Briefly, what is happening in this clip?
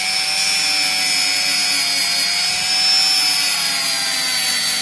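Handheld rotary tool spinning a sanding drum against the edge of a plywood saw handle: a steady high-pitched whine whose pitch sags and recovers as the drum is pressed into the wood.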